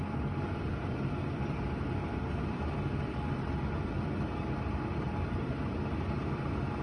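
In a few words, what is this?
drill press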